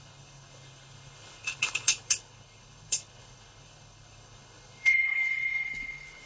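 A few sharp clicks about two seconds in, then a single bright ping about five seconds in that rings at one steady pitch and fades away over two seconds or so, over a low steady hum.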